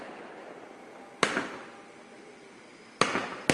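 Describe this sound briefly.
Aerial firework shells bursting: five sharp bangs at uneven intervals, each trailing off in a fading echo.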